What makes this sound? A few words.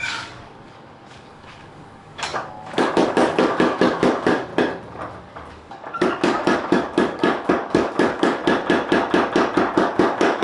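forging hammer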